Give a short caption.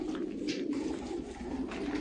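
Domestic pigeons cooing, several birds' low coos overlapping one after another, with a couple of brief clicks.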